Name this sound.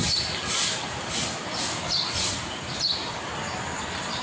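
broom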